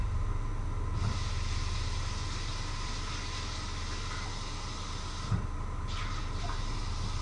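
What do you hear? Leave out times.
Kitchen cooking noise: a steady low hum.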